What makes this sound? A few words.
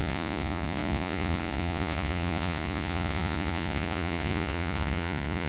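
wind and surf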